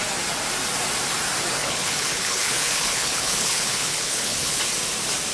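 Steady, even hiss from a hot teppanyaki griddle, the sound of food sizzling and steaming on the steel plate.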